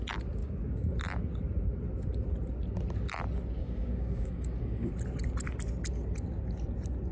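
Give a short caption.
Handling noises from a freshly landed fish being held in the hand.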